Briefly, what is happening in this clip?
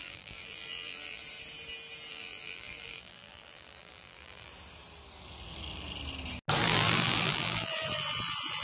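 Electric grinder working the steel of a Milwaukee Sawzall blade, grinding off its teeth.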